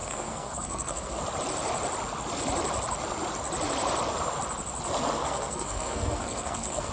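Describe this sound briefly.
Small waves lapping on a stony shore as a steady soft wash, with a thin, high insect chirp repeating in short pulsed bursts throughout.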